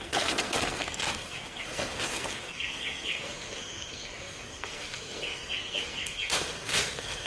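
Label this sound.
clicks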